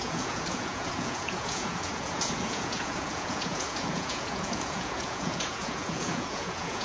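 Steady rain falling, an even hiss with scattered ticks of individual drops hitting surfaces.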